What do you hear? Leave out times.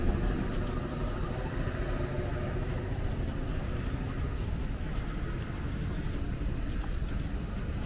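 Outdoor ambience in woodland.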